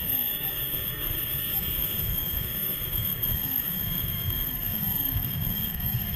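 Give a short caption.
Insects in the surrounding tropical vegetation keep up a steady, high-pitched droning chorus of several thin tones, over a low rumble.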